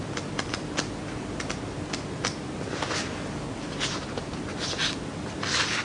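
Book pages being flipped and handled: a run of small light clicks and taps, then several short soft paper swishes as pages are turned over.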